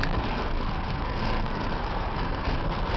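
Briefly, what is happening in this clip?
A car driving over a rough, unpaved dirt and gravel road, heard from inside the cabin: a loud, steady rumble of tyres and engine, broken by frequent small knocks and rattles from the bumpy surface.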